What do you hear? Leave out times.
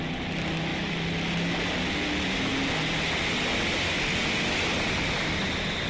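Race car engine heard from a hood-mounted onboard camera, running hard and loud, its note rising and falling again and again as the car accelerates down the straights and eases off through the turns of a short oval.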